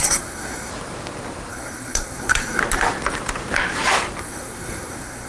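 Small metal wrench clinking and ticking against a bolt and bracket as a motorcycle brake fluid reservoir is tightened onto its mount: a scattering of sharp metallic clicks, the loudest a little after halfway through.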